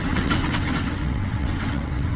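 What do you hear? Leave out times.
Komatsu D20P bulldozer's diesel engine running at a steady speed.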